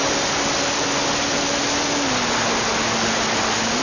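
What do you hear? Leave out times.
In-flight sound aboard a Parkzone P-51, an electric radio-control foam warbird: the motor and propeller hum at one steady pitch that dips and comes back several times as the throttle is eased and reopened, under a loud rushing hiss of wind over the onboard microphone.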